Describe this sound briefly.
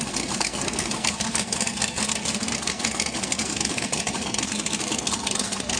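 Classic muscle car's engine idling loudly.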